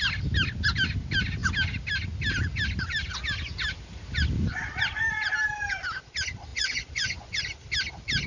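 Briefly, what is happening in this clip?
Young black-naped orioles begging.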